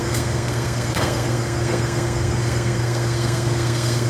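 Steady low electrical hum, with a short click about a second in.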